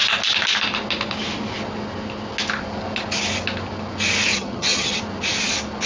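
Aerosol primer spray can: its mixing ball rattles quickly for about the first second as the can is shaken, then several short bursts of spray hiss as primer is dusted on.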